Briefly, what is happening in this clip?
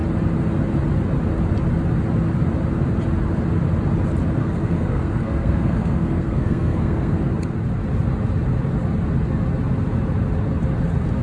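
Airbus A320 passenger cabin noise in flight: the steady low drone of the jet engines and airflow heard from a seat.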